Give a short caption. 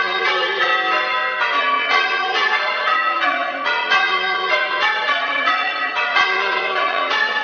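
Church tower bells rung full-circle in changes (English change ringing): a steady, unbroken stream of bell strokes, each ringing on into the next.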